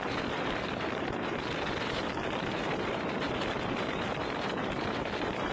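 Steady rushing wind on the microphone of a phone filming from a moving vehicle, with the road noise of riding in traffic mixed in.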